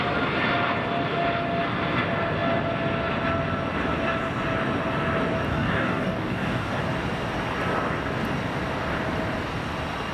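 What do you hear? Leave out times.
Boeing 777-300ER's GE90 turbofans at takeoff thrust, a loud steady jet roar with a fan whine that slowly falls in pitch as the airliner climbs past and away.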